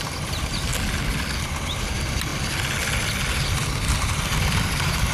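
Small remote-control toy car driving over a rough asphalt path, its plastic wheels and small electric drive giving a steady rolling noise that grows louder from about halfway, with a couple of sharp clicks and low wind rumble on the microphone.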